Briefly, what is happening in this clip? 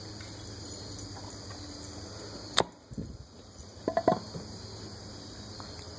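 Hatchet blade chopping Chinese chestnuts on a wooden chopping block, splitting the nuts open.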